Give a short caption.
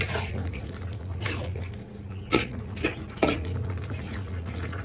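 Chicken igado simmering in sauce in a metal wok, with bubbling, a few sharp pops and clicks, and a steady hum underneath.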